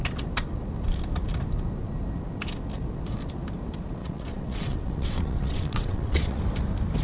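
Wrench tightening the nut on a clutch pedal's pivot bolt: irregular metallic clicks and short rasps of tool on metal.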